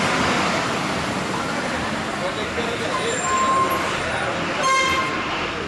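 City buses running in a depot yard, with two short horn toots about three and five seconds in, the second the louder, over background voices.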